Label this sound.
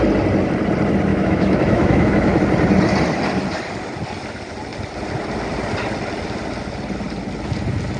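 dump truck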